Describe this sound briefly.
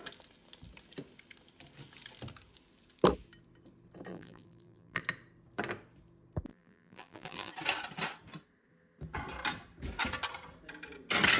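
An egg frying in a nonstick skillet, a faint sizzle with scattered clicks and knocks of utensils and seasoning shakers.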